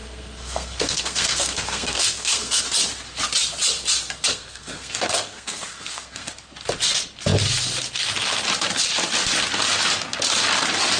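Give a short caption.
Brown kraft paper rustling and crinkling in irregular bursts as it is handled and wrapped around a cylindrical firework shell.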